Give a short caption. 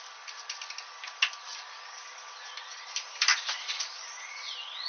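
Hand tools and metal engine parts clinking, clicking and knocking as the upper timing-chain cover is unbolted from an Audi 1.8 TFSI engine.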